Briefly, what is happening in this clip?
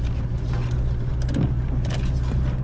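Car engine running, heard from inside the cabin as a steady low drone, with scattered light clicks and knocks.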